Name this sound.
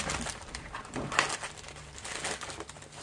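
packaging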